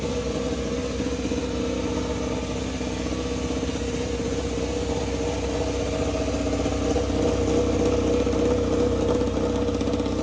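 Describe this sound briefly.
Ducati Desmosedici MotoGP bike's V4 engine running on its stand in the pit box, revs rising and falling over a high idle.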